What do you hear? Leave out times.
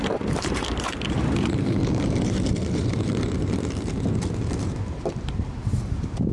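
Wheels of a hard-shell rolling suitcase running over pavement: a steady rumble broken by many sharp clicks and rattles.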